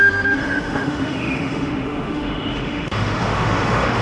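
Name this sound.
alarm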